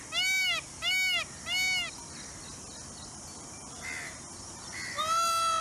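Peacock calling: a quick run of three loud calls about half a second apart, each rising and then falling in pitch, then a faint call about four seconds in and another loud call near the end.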